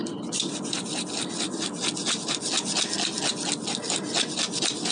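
Salt and pepper being dispensed over a bowl of chopped nopales salad: a fast, even run of short scratchy clicks, about six a second.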